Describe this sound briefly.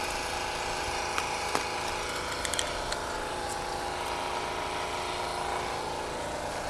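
Steady hum of an engine running at a constant idle.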